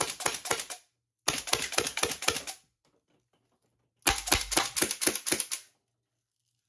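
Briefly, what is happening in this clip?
Homemade full-auto Nerf blaster powered by 100 psi compressed air, its solenoid valve and pneumatic pusher cylinder firing foam darts in three rapid bursts of sharp clicks.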